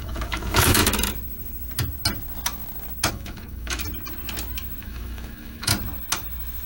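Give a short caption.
VHS cassette pushed into a front-loading VCR, the deck's loading mechanism clicking and clunking as it draws the tape in and starts play.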